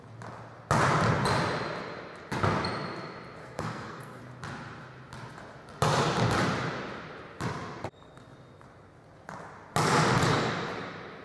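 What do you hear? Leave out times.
Volleyballs being struck and bouncing on a hardwood gym floor.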